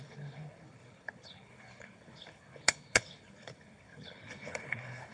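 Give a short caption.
Hand work on a Yanmar harvester's HST (hydrostatic transmission) unit.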